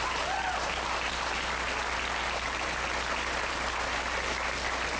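Audience applauding, a steady spread of clapping.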